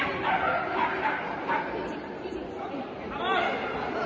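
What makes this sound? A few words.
dog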